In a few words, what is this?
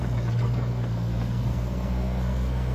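excavator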